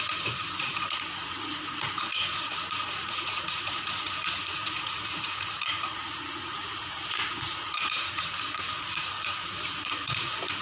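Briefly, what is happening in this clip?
Rolling pin rolling out naan dough on a round wooden board, giving irregular clicks and knocks as the pin rolls and taps on the board, over a steady background hum.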